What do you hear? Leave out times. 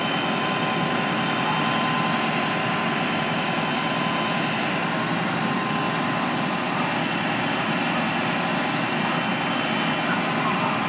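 Knuckle boom truck's engine running steadily while it powers the hydraulic boom, whose grapple lifts a large tree stump.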